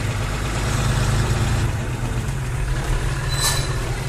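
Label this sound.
truck engine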